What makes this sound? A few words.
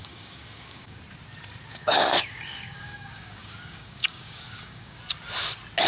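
person eating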